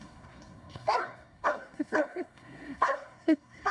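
Dogs barking: a run of about seven short barks, roughly two a second, starting about a second in.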